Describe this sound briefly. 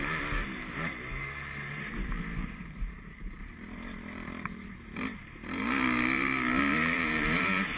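Motocross bike engine ridden hard around a dirt track, its pitch rising again and again through the gears on the straights and dropping off into the corners.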